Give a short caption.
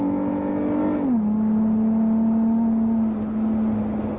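Nissan 350Z's 3.5-litre V6 through an aftermarket high-flow cat, Y-pipe and cat-back exhaust, heard from inside the cabin at track speed. The engine note holds steady with brief lifts off the throttle.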